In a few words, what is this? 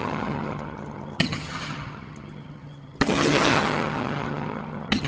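firework cake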